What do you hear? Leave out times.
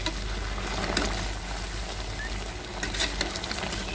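Sugar syrup boiling with pieces of petha (ash gourd) in a stainless-steel pot, a steady bubbling sizzle as the syrup is boiled down to thicken. Now and then a steel spoon stirring and clicking against the pot.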